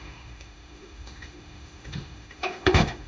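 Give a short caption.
Hand-held wire stripper stripping insulation off a thin wire, mostly near silence.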